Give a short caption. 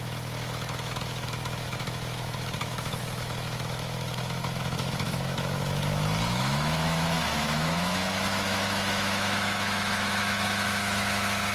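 Powered paraglider trike's engine and propeller idling steadily.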